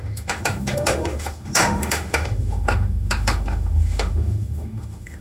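Screwdriver working a Phillips screw on the metal cover of an industrial sewing machine's clutch motor: scattered sharp metallic clicks and light scrapes, the strongest about one and a half seconds in, over a low steady hum.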